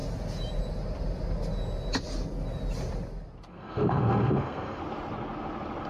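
Vehicle running noise heard from dashcams: a steady low truck rumble with a sharp knock about two seconds in, then, after a cut, two loud thumps about half a second apart followed by steady car road noise.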